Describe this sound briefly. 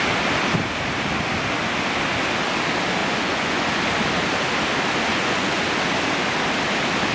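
The 56 m Augrabies waterfall on the Gariep River: a big volume of white water plunging over a rock lip into a deep gorge, a loud, steady, even rush.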